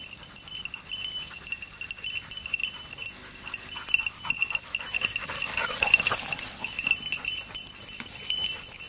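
A small bell on a hunting dog's collar tinkles without a break as the dog works through dry grass and scrub. It grows louder, with rustling of the undergrowth, about five to six seconds in, as the dog passes close.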